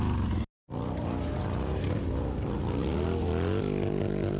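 Cruiser motorcycle engine revving hard through a burnout, its pitch wavering up and down as the rear tyre spins and smokes. The sound cuts out briefly just under a second in.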